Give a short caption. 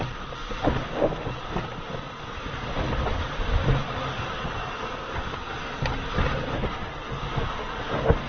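Mountain bike rolling fast down a dirt trail: steady rushing tyre and air noise with the frame, chain and suspension clattering over bumps.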